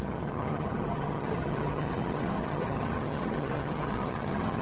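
Steady road noise from inside a moving Subaru: a low rumble of tyres and engine, even throughout.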